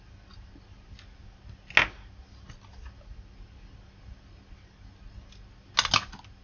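A few light clicks and knocks from handling work on the bench, one sharp knock about one and a half seconds in and a quick double knock about five and a half seconds in, over a steady low hum.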